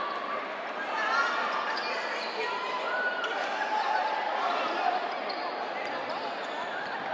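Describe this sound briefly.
Crowd chatter and calls echoing through a gymnasium during a basketball game.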